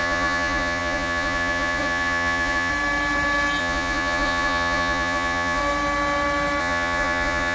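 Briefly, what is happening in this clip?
CNC router spindle running at a steady high speed with a whine of several held tones, its bit milling a raised-panel profile into a softwood panel.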